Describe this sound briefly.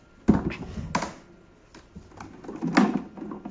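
Plastic clicks, knocks and clatter from a Zelmer Aquawelt water-filter vacuum cleaner being handled with its motor off, as its housing is unlatched and the top unit is lifted off the water tank.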